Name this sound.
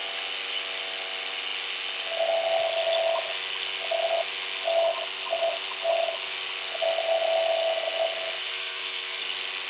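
paramotor engine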